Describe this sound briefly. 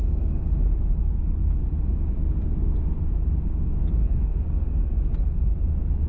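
Cabin sound of a 1991 Toyota Land Cruiser Prado LJ78's 2.4-litre four-cylinder turbo diesel cruising on the highway: a steady low engine and road drone.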